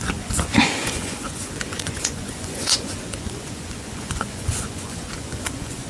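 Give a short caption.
Hands handling the paper pages of a disc-bound planner: faint paper rustles and a few sharp clicks and taps.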